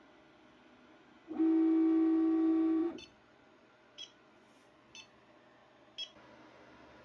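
Mingda Magician X 3D printer's stepper motors driving the print head across in one steady, loud whine of about a second and a half that cuts off sharply. Three short, high ticks follow, about a second apart.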